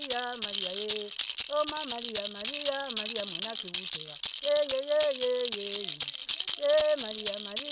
... when it was time for entertainment the girls played Chilimba songs together...
recordings by Lucia Munenge, Zubo's CBF at Sikalenge; from the radio project "Women documenting women stories" with Zubo Trust, a women’s organization in Binga Zimbabwe bringing women together for self-empowerment.